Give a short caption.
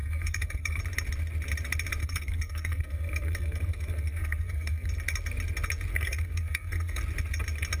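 A dryland sled dog rig rolling fast over a dirt trail, rattling constantly, with heavy wind rumble on the mounted camera's microphone.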